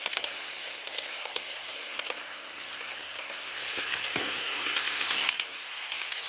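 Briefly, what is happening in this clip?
N-scale model trains running on the track: a steady rattle of fine, rapid clicks from the wheels on the rails, with a hiss-like running noise.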